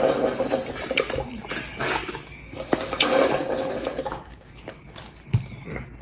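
Thick smoothie being slurped through a straw from a foam cup for about four seconds, crackly and wet. After that, only quieter scattered clicks.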